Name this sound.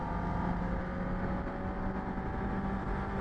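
motorcycle engine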